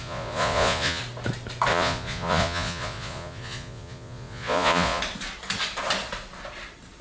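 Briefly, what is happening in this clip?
An English bulldog and a Boston terrier scuffling around a plastic laundry basket on a hard floor.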